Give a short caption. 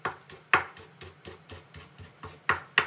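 Chef's knife slicing rolled shiso leaves on a bamboo cutting board.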